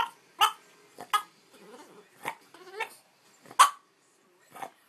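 Boston terrier "talking": a string of short barks and warbling vocal noises whose pitch slides up and down, the loudest a sharp bark near four seconds in. It is attention-seeking vocalising from a dog that doesn't like being ignored.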